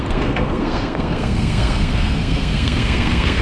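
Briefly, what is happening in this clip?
2021 Specialized Status 160 mountain bike descending a dirt trail at speed: wind rushing over the GoPro microphone and tyre noise on dirt, with the bike knocking and rattling over bumps.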